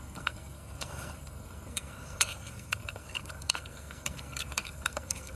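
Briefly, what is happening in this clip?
Eating sounds: metal spoons clicking and scraping against ceramic plates, with scattered sharp clicks.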